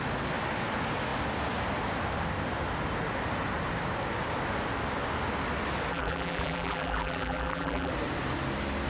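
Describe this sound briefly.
Road traffic on a city street as a motorcade of police cars and SUVs drives past and pulls up: a steady wash of engine and tyre noise with a low engine hum.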